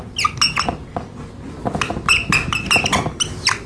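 Whiteboard marker squeaking and scratching across the board in a run of short, high strokes as words are written and then underlined.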